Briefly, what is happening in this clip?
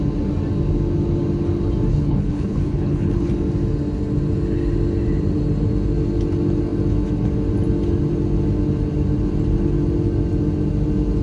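Cabin noise of an Airbus A321 on the ground.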